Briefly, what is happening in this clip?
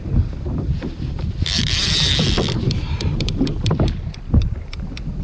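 Wind buffeting the microphone over water slapping a kayak's hull.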